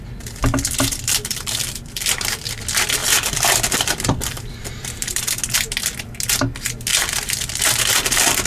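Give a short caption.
Foil hockey card packs being torn open one after another.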